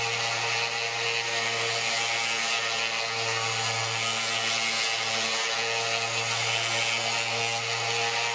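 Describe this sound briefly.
DeWalt random orbital sander running steadily against the hard oil-paint base coat of a wooden speaker box, sanding it flat.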